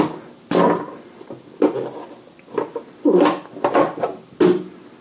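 Carrot being pushed back and forth across a plastic mandoline slicer's steel julienne blade: short rasping strokes, quick and regular at first, then fewer and more spaced, stopping about a second before the end.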